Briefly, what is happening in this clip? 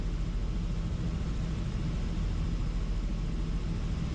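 Helicopter in flight: steady, loud rotor and engine noise with a deep constant hum that does not change.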